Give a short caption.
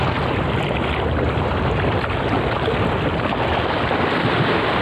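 Steady rush of wind and choppy sea water.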